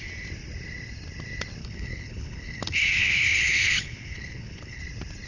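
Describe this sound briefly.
Owl calls at night.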